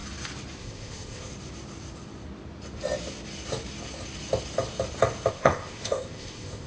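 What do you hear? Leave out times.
Scrub sponge rubbing hard on a stainless steel pot, scouring off burnt-on pudding. A steady scrubbing rasp.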